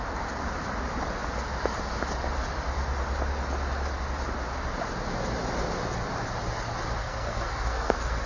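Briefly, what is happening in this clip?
Footsteps crunching and squeaking irregularly in snow, over a steady low rumble of city traffic.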